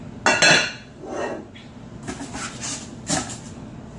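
Glass lid of a Visions glass-ceramic Dutch oven clinking against the pot: two sharp ringing clinks about half a second in, then a few softer knocks and rattles as the covered pot is handled.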